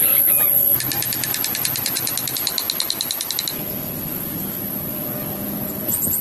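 Insects outdoors: a steady high-pitched buzz, with stretches of rapid, even clicking at about ten clicks a second that start and stop abruptly.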